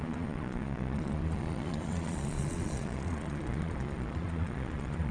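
Steady wind rumble on the microphone, with two short spells of faint, fast, high-pitched ticking, near the start and about halfway through.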